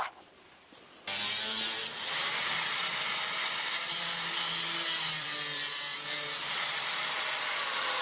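Angle grinder with a cut-off wheel cutting through the sheet-steel rear fender of a 1964 Chevy II to radius the wheel opening. It starts suddenly about a second in and runs steadily from then on.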